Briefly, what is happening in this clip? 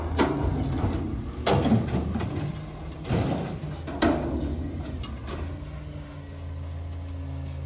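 Autocar WX front-loader garbage truck's engine running, its speed stepping up and down as the hydraulic forks lower a steel container to the ground.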